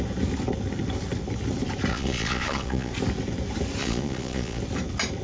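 Soup simmering in a glass pot, faint bubbling and crackling over a low steady noise. A single sharp click about five seconds in.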